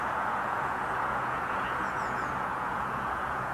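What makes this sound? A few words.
road traffic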